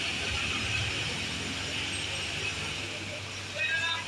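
Asphalt paver's engine running steadily during road paving, a constant mechanical drone, with people's voices near the end.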